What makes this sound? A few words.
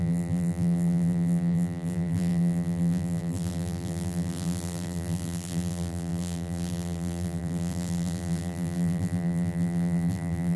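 hum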